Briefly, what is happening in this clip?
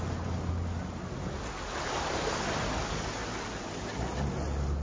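A motorboat's engine running, with water rushing along the hull and wake.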